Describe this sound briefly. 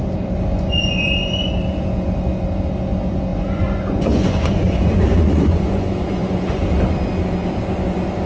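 Kawasaki Heavy Industries C151 metro train running, heard from on board: a steady rumble with a held hum.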